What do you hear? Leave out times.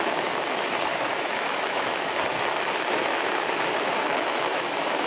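Steady rain falling on leaves and grass, an even hiss.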